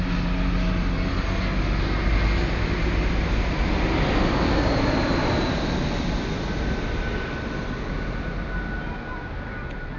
中山區圓山里, Taipei City - MRT train sounds
MRT train sounds, Aircraft flying through, Traffic Sound